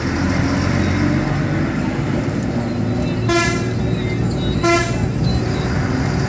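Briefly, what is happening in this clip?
A bus running with engine and road rumble, heard from inside at an open window, broken by several horn toots.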